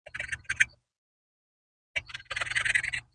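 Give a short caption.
Screwdriver tip dragged along masking tape laid over the edge of a cast-iron engine block, scoring and tearing off the excess tape: scattered clicks and taps.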